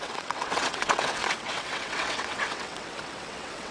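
Paper tea bag crinkling in the fingers as loose black tea leaves are shaken out of it onto a tabletop: a soft, irregular rustle with light crackles that fades out after about two and a half seconds.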